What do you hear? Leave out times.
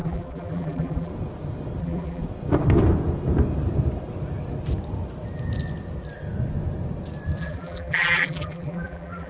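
Thunder rumbling.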